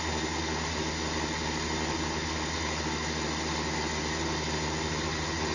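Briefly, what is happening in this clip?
Electric countertop blender running steadily at full speed, blending milk and strawberries into a shake: a constant motor whine with a churning liquid load.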